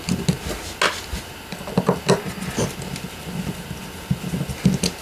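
Screwdriver turning out small countersunk 3 mm slotted screws from a metal connector cover, which come out without much force: a few irregular light clicks and scrapes of the blade in the screw heads.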